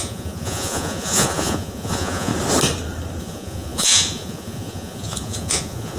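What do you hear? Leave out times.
Willem Steenkamp FLL-13 linerlock flipper knife being drawn from a shorts pocket and handled, giving a series of sharp metallic clicks and snaps as the blade is flipped out and locks, with cloth rustling in between.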